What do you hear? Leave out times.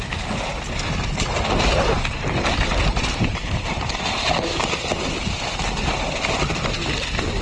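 Mountain bike rolling fast down a rough dirt trail: tyres on dirt and leaf litter, with the bike rattling and clattering over bumps in quick, irregular knocks.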